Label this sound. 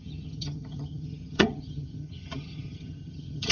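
handbrake lever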